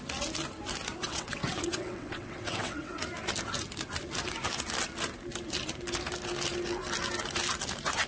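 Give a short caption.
Clear plastic packaging sleeves crinkling and crackling faintly in irregular bursts as hands fold and press them around photocards.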